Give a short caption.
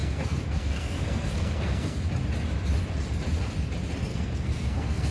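A freight train of empty open wagons rolling past behind a pair of Soviet-built diesel shunting locomotives (TEM2 and 15D). The low diesel engine rumble runs throughout under steady clickety-clack of wagon wheels over the rail joints.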